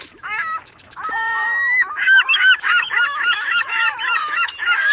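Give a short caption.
A flock of geese honking.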